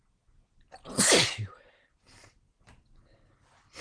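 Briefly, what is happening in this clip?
A run of short, wet sneezes.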